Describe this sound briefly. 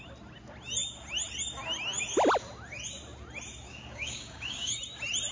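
Several guinea pigs wheeking: a few single sharp high squeals.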